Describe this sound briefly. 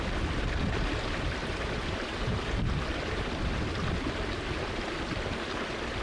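Steady rush of running water from a stream.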